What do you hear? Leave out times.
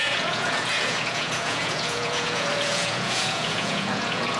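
Hot oil sizzling and crackling steadily in a large wok as battered oyster fritters deep-fry.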